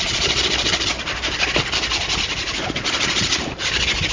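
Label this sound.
sandpaper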